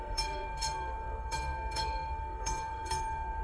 Train and bell, Dolni Pocernice station